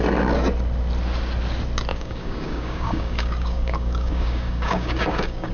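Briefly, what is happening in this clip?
Fluffy freezer frost crunching in irregular bursts.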